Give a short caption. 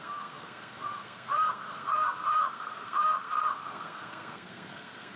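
A crow cawing over and over in short arched caws, fainter ones first.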